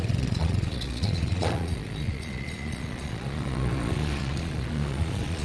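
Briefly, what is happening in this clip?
Street traffic: engines running close by as a steady low rumble, with scattered clicks and clatter.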